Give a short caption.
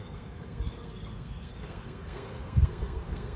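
Honeybees buzzing around an open hive while frames of comb are lifted out, over a steady high-pitched insect chorus.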